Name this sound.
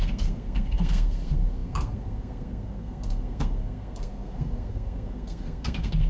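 keyboard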